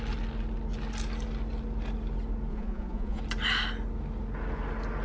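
Steady low hum of a car heard from inside the cabin, with a short sip through a plastic straw about three and a half seconds in.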